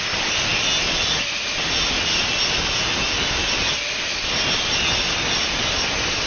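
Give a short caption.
Handheld angle grinder with an abrasive disc grinding into old saw-blade steel to shape a knife blank: a steady high motor whine over harsh grinding.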